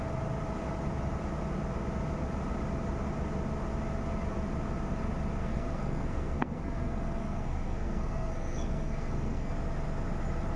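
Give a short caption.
Drilling rig machinery running steadily, a constant mechanical din with a steady hum.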